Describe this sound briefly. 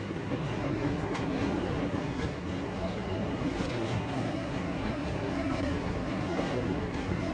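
New York City subway train running at speed, heard from inside the car: a steady, loud rumble and rattle with wheels clicking over rail joints.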